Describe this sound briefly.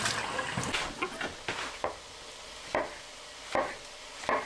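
Tap water running into a stainless steel sink while mushrooms are rinsed by hand in a container.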